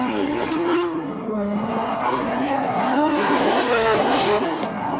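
A drift car's engine revving hard while it slides sideways, the revs climbing and dropping several times, with the hiss and squeal of the spinning rear tyres underneath.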